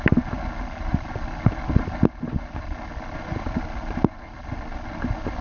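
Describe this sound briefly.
Handheld camera handling noise.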